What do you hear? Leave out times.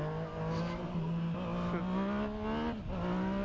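Yamaha MT-09's three-cylinder engine accelerating hard.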